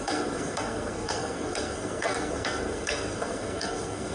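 Stainless steel Sujata mixer-grinder jar knocked repeatedly to shake ground coconut chutney out into a plastic bowl: sharp taps about twice a second.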